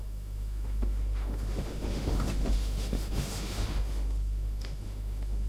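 Soft rustling with scattered small clicks, strongest in the middle, over a steady low electrical hum.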